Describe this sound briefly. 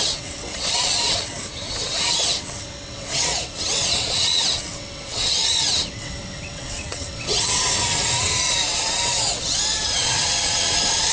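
Battery-powered RC scale model Liebherr LR632 track loader whirring and whining from its electric motors, gearing and hydraulics.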